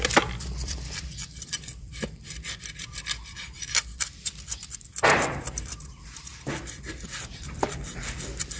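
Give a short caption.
A steel kitchen knife scraping the scales off a whole fish on a wooden chopping block: repeated rasping strokes with sharp clicks as the scales come away.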